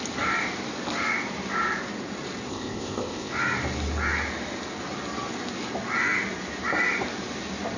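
A crow cawing repeatedly: four caws at the start, two more around the middle and two near the end. Faint stirring of food in a hot pan runs underneath.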